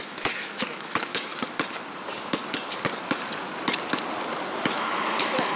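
Basketballs bouncing on an outdoor concrete court as players dribble: sharp, separate thuds, irregularly spaced, one to three a second.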